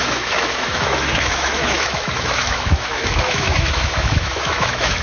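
River water running, a steady rushing noise, with a single knock about two and a half seconds in.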